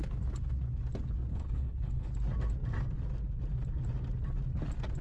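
Wind buffeting the microphone: a loud, steady low rumble with scattered small clicks and crackles.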